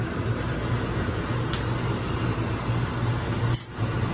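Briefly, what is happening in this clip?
Pork steak sauce simmering in a nonstick frying pan under a steady low hum.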